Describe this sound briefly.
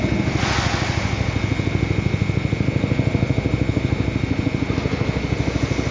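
JR Freight DE10 diesel locomotive approaching, its V12 diesel engine running with a low throb that grows steadily louder. A steady high-pitched whine runs under it.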